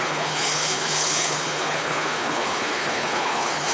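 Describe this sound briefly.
Forrest Model 480i horizontal band saw running without cutting.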